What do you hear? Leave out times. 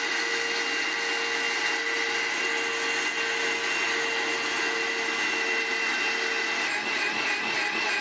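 Sujata Powermatic Plus 900-watt mixer grinder switched on and running steadily, grinding wheat grains into flour in its stainless-steel dry grinding jar. It starts suddenly and holds an even, loud whir throughout.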